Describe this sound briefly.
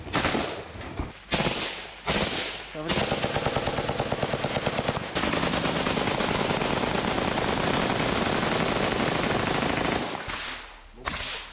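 Close-range automatic rifle fire from several shooters. It runs almost without pause.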